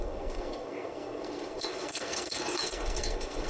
Montreal: Point St-Charles - Point St-Charles
equipment used: Zoom H4
QC, Canada, 21 March, ~09:00